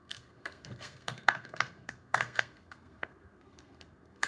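Plastic packaging of soft-plastic paddle-tail swim baits handled and opened by hand: irregular clicks and crackles of the plastic, sharpest about halfway through and near the end.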